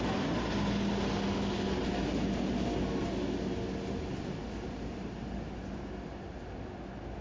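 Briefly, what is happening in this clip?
ÖBB class 4020 electric multiple unit running past on the near track, its wheels clattering over the rail.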